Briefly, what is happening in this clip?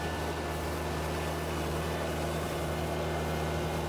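Engine of a compact street-cleaning machine running steadily while its front-mounted rotary weed brush scrubs along the paved kerb edge, a steady hissing scrub over the engine hum.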